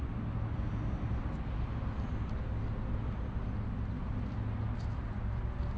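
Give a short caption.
Steady low rumble of road traffic running past the park, with no break.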